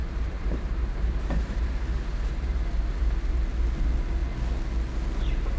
Puxin, Taoyuan - Station platforms
in the Station platforms, Sony PCM D50+ Soundman OKM II
Yangmei City, Taoyuan County, Taiwan